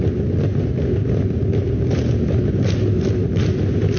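Massed singing and drumming of a Tongan mauluulu performed by a large girls' school group, heard as a loud, muddy rumble, with sharper strokes from about halfway in.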